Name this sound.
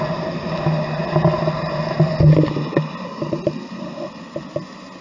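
boat engine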